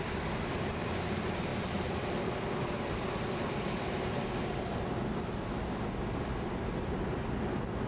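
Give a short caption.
Steady engine, tyre and wind noise heard inside a semi truck's cab while it drives at highway speed.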